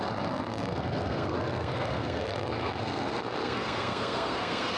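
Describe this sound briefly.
B-52 Stratofortress's eight TF33 turbofan engines running at taxi power.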